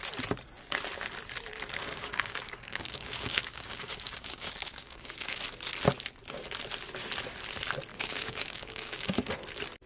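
Plastic bag packaging crinkling and rustling as a satin curler set is handled inside a cardboard box, with many small crackles and one sharper crack about five and a half seconds in. The crinkling cuts off abruptly shortly before the end.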